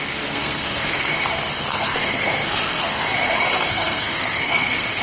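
Tropical forest ambience: a steady, high-pitched drone of insects at several pitches at once, with scattered light clicks and a few brief high chirps.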